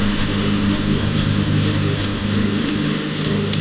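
A steady low mechanical hum, one pitch holding several even tones, as from a machine running.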